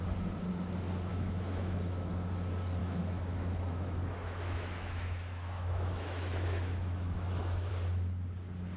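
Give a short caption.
Boat engine running steadily at speed, a low even hum, under the rush and splash of water along the hull and wind on the microphone.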